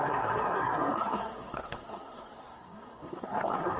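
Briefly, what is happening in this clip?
Scuba diver's regulator breathing underwater.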